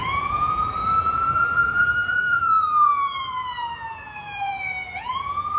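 Emergency vehicle siren on a slow wail, sweeping up and down in pitch with about one full rise and fall every five seconds, over low city traffic noise.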